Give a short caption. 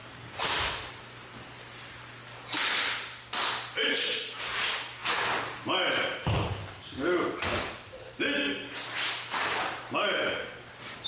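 An irregular series of sharp slaps and thuds of hand strikes landing on tensed bodies in karate gi during Uechi-ryu Sanchin: the master's shime testing, hitting the students to check the strength of their stance.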